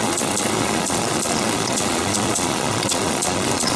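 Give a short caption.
Light rain falling.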